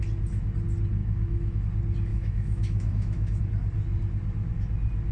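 Canal tour boat's engine running with a steady low drone, heard from inside the glass-roofed passenger cabin.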